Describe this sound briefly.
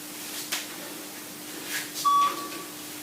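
Workout interval timer beeping a countdown.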